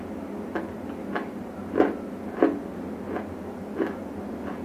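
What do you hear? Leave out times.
Dry edible clay chewed close to the microphone.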